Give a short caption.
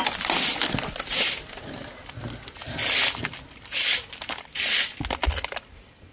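Straw hand broom sweeping a concrete yard.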